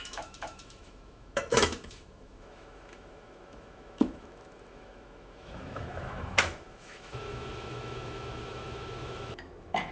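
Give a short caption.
Clinks and knocks of kitchenware as onion pieces are spooned into a plastic chopper bowl.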